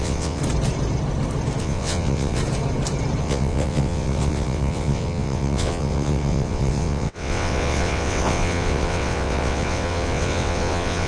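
A fishing boat's engine running steadily with a constant low hum, and scattered clicks and knocks over the first half. The sound drops out for an instant about seven seconds in, then carries on.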